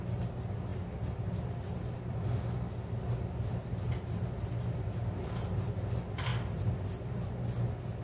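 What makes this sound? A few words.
pencil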